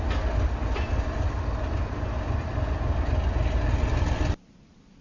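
GE 4,500 hp diesel-electric locomotive with a GEVO engine running as it moves along the track: a loud, steady low rumble with a faint steady hum and a few clicks. It cuts off suddenly about four seconds in.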